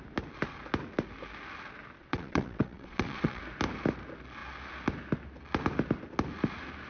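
Fireworks display: an irregular run of bangs and pops, several a second, with a cluster of them near the end.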